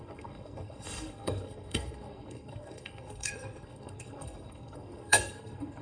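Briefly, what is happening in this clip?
A wooden spoon scraping and knocking against a glass stock pot as dried fish is lifted out of simmering soup, with the broth bubbling underneath.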